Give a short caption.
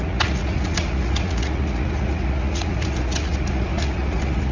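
Tarot cards being handled on a wooden desk: a few soft taps and clicks over a steady low hum.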